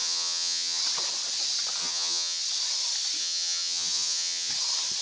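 Steady high-pitched hiss of insects singing, unchanging throughout, with a couple of faint clicks right at the start.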